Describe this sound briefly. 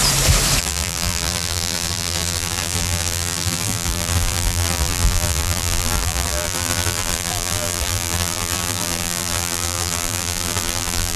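Heavy rain falling steadily: a dense, even hiss scattered with many small drop ticks, over a low rumble.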